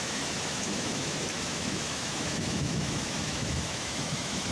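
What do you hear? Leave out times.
Hail falling heavily with rain, a steady dense pelting on the ground and surfaces with scattered sharper impacts.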